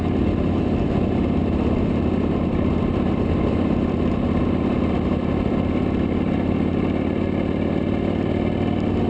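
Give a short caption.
Victory High-Ball motorcycle's V-twin engine running steadily at cruising speed, mixed with wind and road noise on the handlebar-mounted camera.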